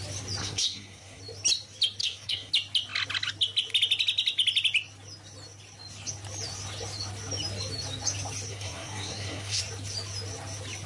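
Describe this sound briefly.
Caged cucak kombo songbird singing vigorously.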